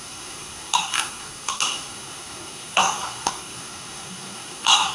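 Kitchen knife cutting a slab of set halwa on a ceramic plate, the blade clicking against the plate about seven times as each cut goes through.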